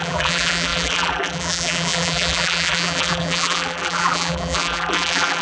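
Vacuum cleaner running, its hose nozzle drawn over a drilled wooden pipe-organ board to suck dust out of the holes. The rushing air wavers and dips as the nozzle moves.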